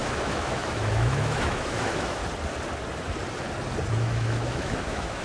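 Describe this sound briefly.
Toyota FJ Cruiser's V6 engine running low, rising briefly in pitch a few times, under a steady rush of splashing water as the truck wades through a river.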